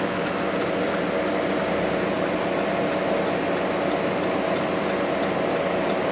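A 2009 Chevy Silverado's engine idling steadily, heard from inside the cab: an even, unchanging hum.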